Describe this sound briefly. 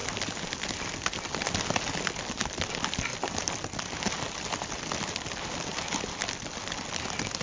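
Evergreen boughs rustling and crackling as they are handled and laid over a lean-to's pole frame.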